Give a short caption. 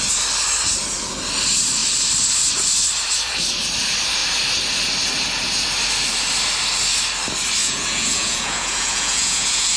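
Oxy-fuel cutting torch running steadily, a continuous hissing roar as it cuts scrap metal.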